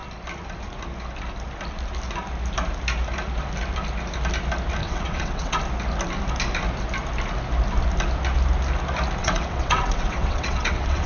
Utena, Lithuania, rain ends...
waiting for the rain to stop. sennheiser ambeo headset recording
Utenos rajono savivaldybė, Utenos apskritis, Lietuva, 11 November 2021